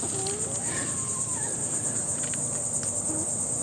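Steady high-pitched insect chorus, with a few faint soft hen clucks in the first second.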